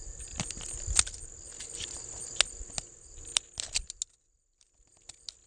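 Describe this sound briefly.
Handling noise from fingers rubbing and tapping against a phone's microphone.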